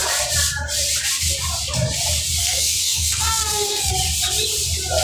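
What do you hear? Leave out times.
Eraser rubbed back and forth over a whiteboard, wiping off marker writing, in steady scrubbing strokes.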